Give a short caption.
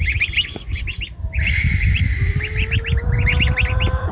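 Day-old goslings and Muscovy ducklings peeping in rapid, short, high chirps, while a hen calls with long drawn-out notes.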